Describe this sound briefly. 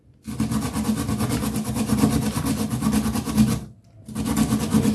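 Carrot being grated on a handheld grater.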